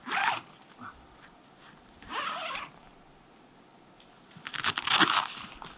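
Rooftop tent's fabric window zipper being unzipped from inside in three pulls; the last is the longest and loudest.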